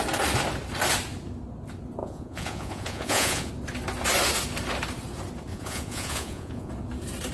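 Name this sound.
wrapping paper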